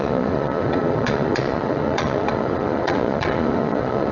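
Sharp metal clicks and taps, about six of them, unevenly spaced, from a car's rear drum brake parts being handled, over a steady background noise.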